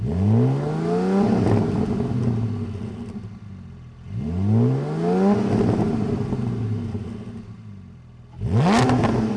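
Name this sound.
car exhaust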